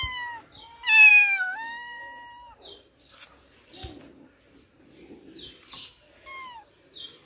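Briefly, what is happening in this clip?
A tabby kitten mewing over and over: short, high calls that mostly fall in pitch.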